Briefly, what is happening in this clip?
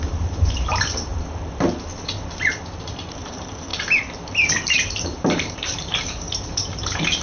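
Ducklings paddling and splashing in shallow bathtub water: a run of short, irregular splashes and drips.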